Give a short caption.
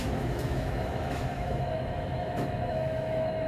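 Kone traction elevator car travelling upward between floors, heard from inside the cab: a steady low rumble and hum of the ride.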